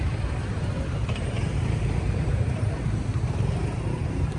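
Steady street traffic noise: a continuous low rumble of passing cars and other motor vehicles.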